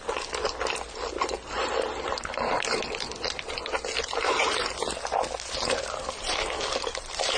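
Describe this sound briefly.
Close-miked ASMR chewing and biting of a tall stacked cheeseburger layered with beef patties and melted cheese: a continuous run of irregular crunchy clicks and mouth sounds.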